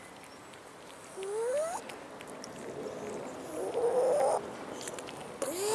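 Stray domestic cat giving short rising meows while eating, twice: once about one and a half seconds in and again near the end, with a rougher, noisier sound between them.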